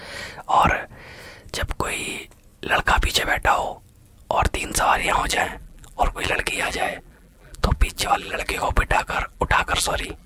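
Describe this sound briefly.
A man whispering in Hindi, in short phrases broken by brief pauses.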